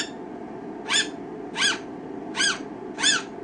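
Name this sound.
conure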